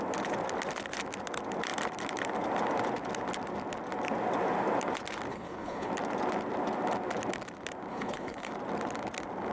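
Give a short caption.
A car driving along a highway, its road and wind noise heard from inside.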